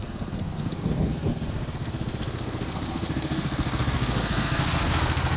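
Trail motorcycle's engine approaching at a steady throttle and passing close by, growing louder until the pass near the end.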